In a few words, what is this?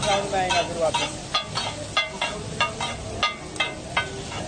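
spatula on griddle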